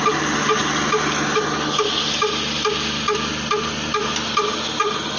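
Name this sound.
diesel engine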